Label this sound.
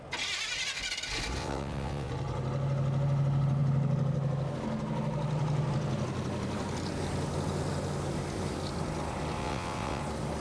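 truck engine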